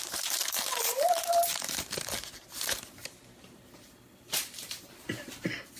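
Plastic wrapper of a trading-card pack being torn open and crinkled, dense and loud for about the first two and a half seconds, followed by a few isolated light clicks.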